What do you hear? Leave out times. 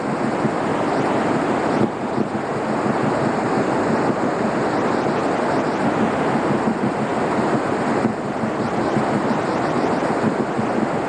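Loud, steady rush of a large volume of water pouring out below the Oker dam and throwing up clouds of spray.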